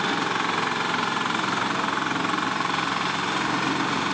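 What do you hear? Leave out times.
The 13 hp diesel engine of a mini crawler air-blast sprayer running steadily as the machine drives on its tracks.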